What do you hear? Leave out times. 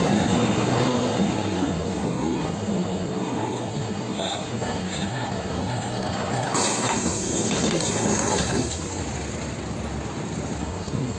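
Cabin noise of a Mercedes-Benz O305 city bus under way.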